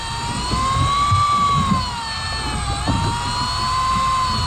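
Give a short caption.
Electric deep-drop reel's motor whining as it winds in a fish from the bottom, its pitch slowly rising and sagging as the load changes. The motor is labouring against a heavy fish.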